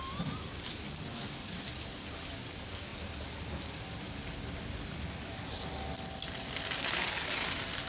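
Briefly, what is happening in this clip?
Water jetting from a garden hose spray gun and splattering on stone paving and leaves: a steady hiss with irregular spatters.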